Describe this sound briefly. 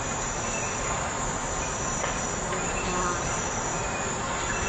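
Forest ambience: birds calling, with a few sharp downward-sweeping calls, over a steady high whine and short repeating high pulses.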